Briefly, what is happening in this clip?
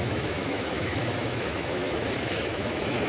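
Chopped onions sizzling as they fry in hot oil in a steel pan while being stirred with a spatula. The sizzle is steady and fairly loud, with a few faint short high squeaks through it.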